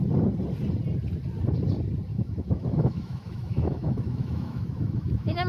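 Wind buffeting the microphone over a low, steady rush of water as a high-speed passenger ferry speeds past offshore. A voice breaks in near the end.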